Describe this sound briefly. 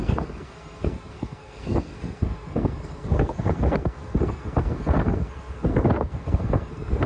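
A low, steady rumble heard from inside a vehicle on a ferry's car deck.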